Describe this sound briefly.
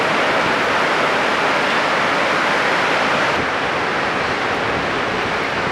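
Steady wash of breaking ocean surf, an even rushing noise of white water.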